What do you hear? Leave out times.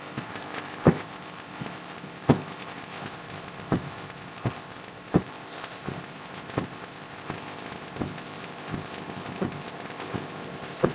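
Heavy rain drumming on a car's windshield and roof, heard from inside the cabin, over a low engine hum.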